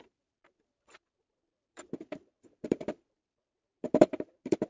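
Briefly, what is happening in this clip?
Steel I-lamination strips of a small UPS transformer core clicking and scraping as they are prised loose and pulled out one at a time: irregular clusters of small metallic clicks, some with a brief ring.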